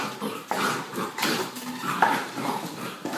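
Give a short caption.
English Springer Spaniel puppy barking in short yaps while it bats and bites a plastic bottle, which rattles and clatters across the floor in quick clicks.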